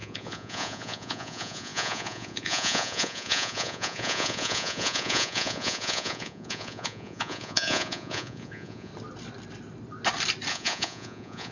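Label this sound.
noodles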